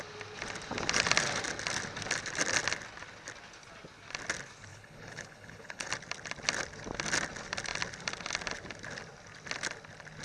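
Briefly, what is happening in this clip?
Zamperla kiddie coaster train running the circuit, heard on board: wheels rattling on the steel track, with many sharp clacks and a loudness that rises and falls through the turns.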